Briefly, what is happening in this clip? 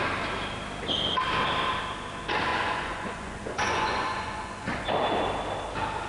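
Real tennis balls being struck and rebounding off the walls and floor of an indoor court.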